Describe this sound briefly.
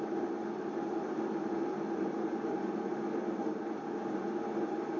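Haas SL30 big-bore CNC lathe starting its program: a couple of clicks at the controls.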